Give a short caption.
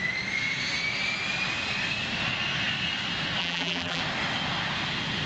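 Jet airliner's turbofan engines spooling up for takeoff.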